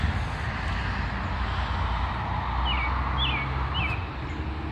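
Outdoor background of a steady low rumble, with a bird giving short chirps that fall in pitch, three in quick succession about three seconds in.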